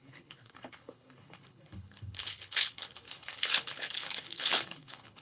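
Foil wrapper of a Panini Prizm basketball card pack being torn open and crinkled by hand. Light clicks of cards being handled come first, then a crackling tear and crinkle from about two seconds in to near the end.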